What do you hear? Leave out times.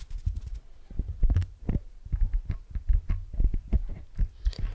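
Close-miked ASMR hand sounds: fingers rubbing and fluttering right at a two-capsule microphone, giving a dense run of soft low thuds and clicks as the fingertips touch the capsules.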